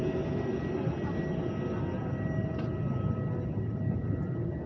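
Steady airliner cabin background noise in an Airbus A321neo: an even rush of air-conditioning and machinery with a few constant whining tones over it.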